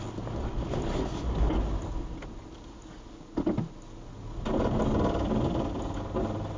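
Toyota FJ Cruiser's 4.0-litre V6 running under low-speed load as the truck crawls over loose rock, with a few sharp knocks along the way. The engine grows louder about four and a half seconds in as more throttle is given.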